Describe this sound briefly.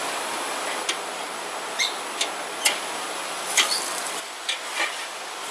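Metal tongs clinking and scraping against a kettle grill's grate as burgers and tomato slices are moved, a dozen or more sharp, irregular clinks over a steady sizzling hiss.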